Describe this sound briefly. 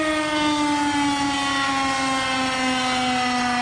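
Federal Signal Model 5A tornado siren sounding a super loud steady alert tone.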